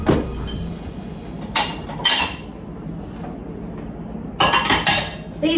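Dishes and cookware clattering as they are handled and put away in a kitchen cabinet: a sharp clink soon after the start, then bursts of clatter about two seconds in and again near the end.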